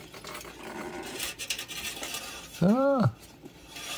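Fingers scratching and rustling at a sticker label on a plastic hydroponic plant pod, with small clicks. About three seconds in, a man gives a short hummed 'hmm' that rises and falls in pitch.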